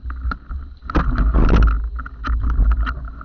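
A tractor pulling a trailed Horsch cultivator passes close by, its engine rumbling low and steady, under a run of sharp clattering knocks from the road-closure signs and cones it has struck. The knocking is loudest and densest about a second in.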